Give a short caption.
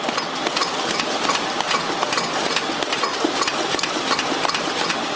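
Automatic agarbatti (incense stick) making machine running, giving a steady, dense metallic clatter of rapid clicks.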